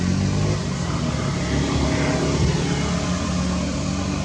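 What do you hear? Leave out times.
Motor vehicle engines from passing road traffic, rising and falling in pitch as the vehicles go by.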